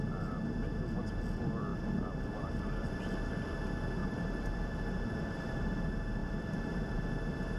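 Cockpit noise of a single-engine light aircraft on its landing rollout: the engine at idle with a steady low drone and a thin steady whine above it.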